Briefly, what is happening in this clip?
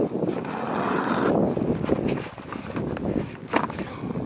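Hand-cranked ice auger boring through pond ice: a continuous rough grinding scrape as the blades shave the ice, swelling and easing with the turns of the crank.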